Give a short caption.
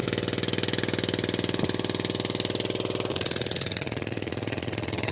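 Outrigger fishing boat's engine running steadily.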